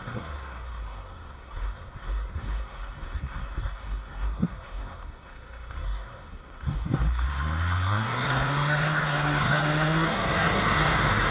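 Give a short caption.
Land Rover engine idling with scattered knocks.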